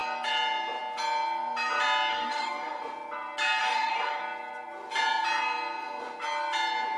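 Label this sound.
church bell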